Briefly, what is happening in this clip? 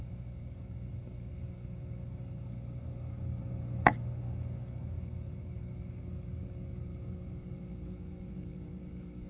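Steady low hum of a saltwater aquarium's water pumps heard underwater.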